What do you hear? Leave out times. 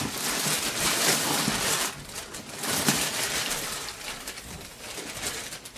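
Clear plastic bag crinkling and rustling as it is worked off a hard-shell carrying case, in irregular bursts with short lulls.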